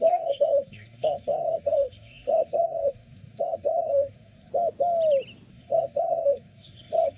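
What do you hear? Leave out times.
Spotted dove cooing: short, falling, throaty coos in quick groups.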